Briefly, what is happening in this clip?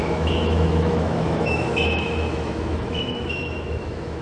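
A 500 kg loaded sled dragged across a concrete floor.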